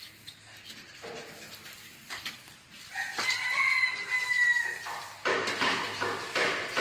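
A rooster crowing: one long, slightly falling call about two and a half seconds in, followed by a rougher, noisier stretch.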